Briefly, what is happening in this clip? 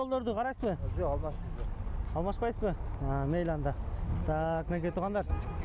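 Speech over a steady low rumble.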